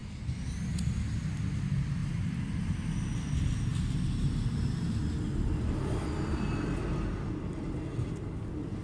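Passenger train running across a level crossing: a steady low rumble that builds about half a second in, with a faint high whine above it and a short knock near the end.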